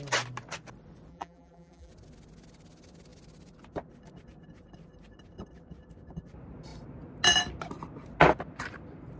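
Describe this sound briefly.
Kitchen handling sounds: scattered taps, clinks and scrapes of a fork, an enamel bowl, an oil tin and plastic containers while shredded carrots are dressed and mixed. The sharpest clink.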